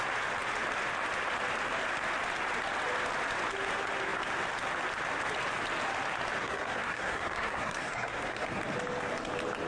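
A large crowd applauding steadily, many hands clapping at once, easing slightly near the end.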